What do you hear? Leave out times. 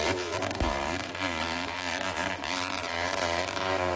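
Four-stroke competition dirt bike engine revving hard while climbing a steep dirt hill. Its pitch rises and falls again and again as the throttle is worked and the rear wheel spins and grips.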